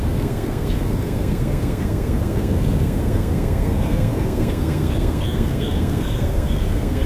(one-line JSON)
{"title": "Hovedgade, Nexø, Denmark - Flying oystercatcher", "date": "2017-05-14 11:46:00", "description": "Flying oystercatcher, passing in front of recorders. Low mud sound. Some wind noise on the mics.\nPassage d’huîtrier pie. Faible bruit de vase. On peut entendre le vent sur les microphones.", "latitude": "55.03", "longitude": "15.12", "altitude": "1", "timezone": "Europe/Copenhagen"}